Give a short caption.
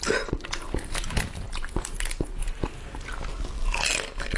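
Close-up eating sounds: a person biting and chewing on a female crab's body, with crunches and sharp clicks of shell.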